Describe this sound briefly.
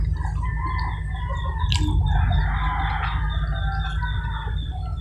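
Chickens calling in the background: a drawn-out, crow-like call and clucks, with a row of short high chirps, over a steady low hum.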